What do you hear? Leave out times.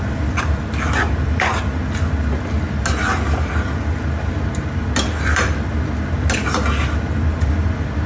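A spoon stirring and scraping a thick vegetable masala around a nonstick kadhai, with irregular scrapes and light clinks against the pan, over a steady low hum.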